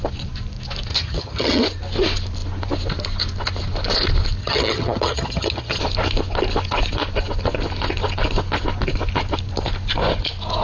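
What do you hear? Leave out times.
Close-miked eating sounds: bites and wet chewing with a few sharper crunchy moments.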